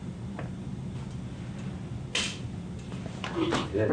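One sharp click a little over two seconds in, over a faint steady room hum, with a short, weak sound near the end.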